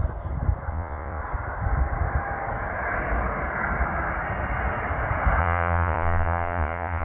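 Distant jet noise from a Mitsubishi CRJ-900's twin rear-mounted turbofans, a broad rushing sound that grows steadily louder.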